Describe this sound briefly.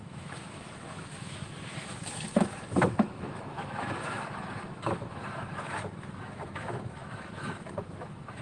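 A netted shrimp trap being hauled by hand over the side of a small outrigger boat: water splashing and dripping from the net, with scattered knocks against the hull, over a steady low hum.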